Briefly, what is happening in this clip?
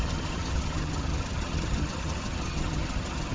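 Irisbus Citelis Line city bus's diesel engine idling steadily, heard from inside the passenger cabin.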